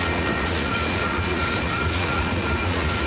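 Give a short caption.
Tank cars of a freight oil train rolling past at a grade crossing: a steady rumble and clatter of wheels over the rails, with a steady high-pitched ringing tone held above it.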